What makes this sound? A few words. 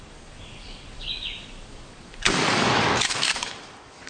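bird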